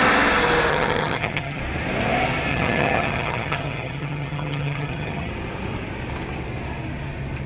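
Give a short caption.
A Jeep concept's engine running at low speed as it crawls over a rough trail and slickrock, its note swelling and easing several times as the throttle is worked.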